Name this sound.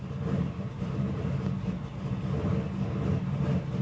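car engine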